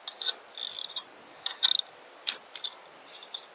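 Steel pieces of a power steering pulley installer tool clinking as they are taken off the pump's center screw: a string of light metallic clicks, coming closer together near the end.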